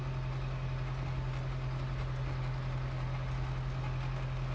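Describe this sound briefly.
Tractor engine running at a steady speed while the tractor with its front loader is driven along, heard from the driver's seat as a loud, constant low hum.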